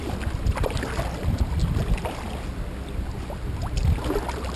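Water splashing and dripping off a kayak paddle as it is lifted and dipped, over a low steady rumble.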